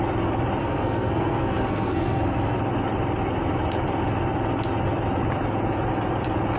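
Car engine idling steadily, heard from inside the stopped car, with a few faint clicks scattered through.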